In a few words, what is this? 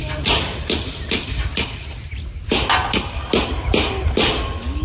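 tapping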